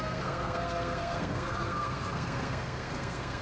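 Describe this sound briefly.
Steady drone of a bus engine heard from inside the passenger cabin, with a faint whine that drifts slightly in pitch.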